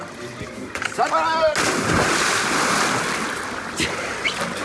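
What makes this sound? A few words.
splash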